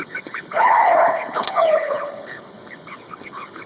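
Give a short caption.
Small flock of young hens clucking and calling.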